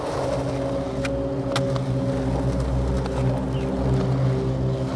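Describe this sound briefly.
Skateboard wheels rolling over rough pavement.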